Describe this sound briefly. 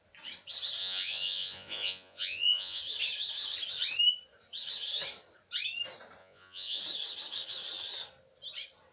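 Nestling canaries begging as they are hand-fed.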